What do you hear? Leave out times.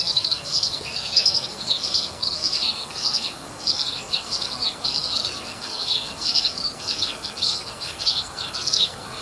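A faint, continuous chorus of small birds chirping and singing, many short high notes overlapping with no break.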